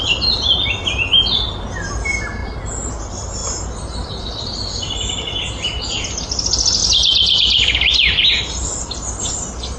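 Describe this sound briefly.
Outdoor ambience with a steady low hum, broken by bursts of rapid high-pitched chirping calls and short falling notes.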